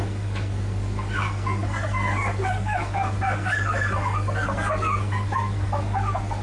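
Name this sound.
puppy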